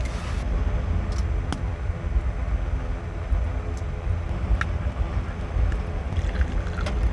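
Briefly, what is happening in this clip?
Scattered light metallic clinks and taps of camping cookware being handled: a pot, a titanium mug and a metal mesh tea-infuser stick. A steady low rumble lies underneath.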